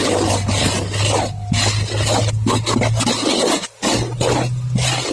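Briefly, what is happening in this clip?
A wooden stick pounding and mashing syrup-soaked boondi in a large aluminium pot, giving repeated irregular knocks, with voices talking alongside.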